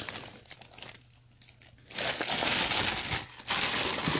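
Clear plastic packaging bag crinkling as it is handled, in two rustling bouts starting about two seconds in.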